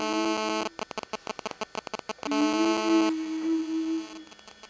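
A long, steady held note that breaks off about a second in amid crackles and clicks. It comes back with a slight upward slide about two and a half seconds in and stops near the end.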